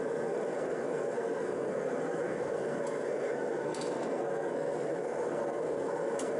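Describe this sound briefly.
TS8000 air/propane torch burning steadily, firing into a Kaowool-lined stacked brick furnace to heat a crucible: a steady rushing noise with a few faint ticks.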